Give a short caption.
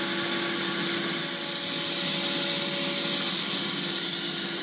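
A CNC router's 12 HP HSD spindle runs while its bit cuts HDPE marine board.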